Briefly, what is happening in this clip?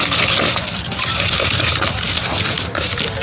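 Dry puffed rice (muri) mixed with spices being stirred and tossed with a spoon in a plastic bowl: a dense, irregular run of rattling and rustling clicks.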